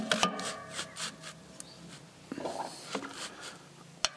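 A clutch pressure plate being shifted by hand against the flywheel: scraping and rubbing with light metallic clicks, then a few sharp clicks near the end.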